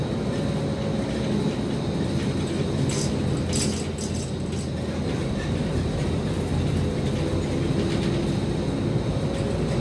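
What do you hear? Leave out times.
A city bus's engine running as the bus drives, heard from inside the cabin, its note rising and falling, with a few sharp rattles and clicks from the bodywork.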